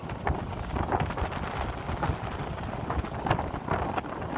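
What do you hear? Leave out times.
Wind buffeting the microphone over street and vehicle noise, with scattered short knocks and clatters.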